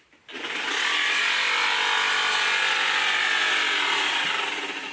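Electric power saw cutting wood: it starts abruptly about half a second in, runs loud and steady for about four seconds, then winds down near the end.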